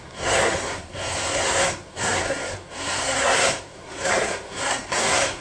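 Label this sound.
hands rubbing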